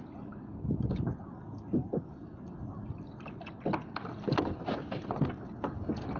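Water slapping and gurgling against the hull of a small boat, with irregular knocks and clicks of a fishing rod and gear being handled on board.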